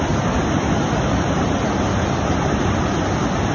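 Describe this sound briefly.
Whitewater of a mountain stream rushing over rocks and boulders in a steady, unbroken roar.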